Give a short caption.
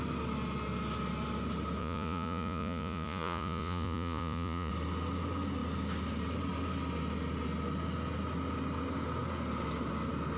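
JCB tracked excavator's diesel engine running steadily under working load, with a steady whine above the engine note and a few sharp clanks as the machine slews and moves through brush.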